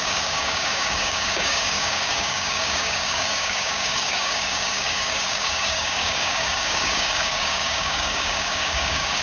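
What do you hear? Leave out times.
Onion-tomato masala cooking in a wok on a gas stove, giving a steady sizzle as handfuls of chopped spinach are dropped in, with a couple of faint clicks.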